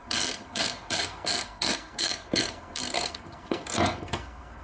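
Hand screwdriver ratcheting back and forth in short strokes, about three a second, driving a small screw into a wire terminal block. A few sharper clicks follow near the end, the loudest about four seconds in.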